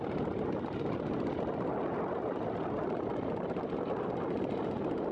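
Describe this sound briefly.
Loud, steady rushing noise of strong wind and rough water, with a boat engine's drone underneath, unbroken throughout.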